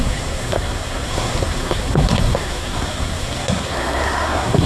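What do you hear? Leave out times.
Pickup truck crawling over rough, rocky dirt, heard from inside the cab: a low steady rumble under scattered knocks, clicks and gravel crunching from the tyres and body.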